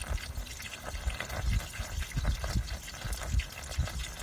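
Premixed 50/50 antifreeze coolant poured from a plastic gallon jug through a funnel into a car radiator's filler neck, a steady stream of liquid splashing as the cooling system is refilled after a flush.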